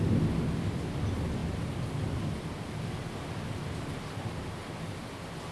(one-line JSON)
{"title": "Rende 2nd Rd., Bade Dist. - Thunderstorms", "date": "2017-08-27 17:53:00", "description": "Thunderstorms, wind, rain, Zoom H2n MS+XY", "latitude": "24.94", "longitude": "121.29", "altitude": "141", "timezone": "Asia/Taipei"}